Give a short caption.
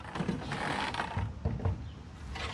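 Circular saw ripping a strip off a sheet of 3/4-inch plywood.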